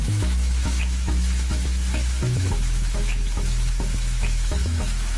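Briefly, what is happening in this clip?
Marinated hilsa fish pieces sizzling and crackling as they are laid into hot oil in a frying pan, with a low hum underneath that shifts in pitch a few times.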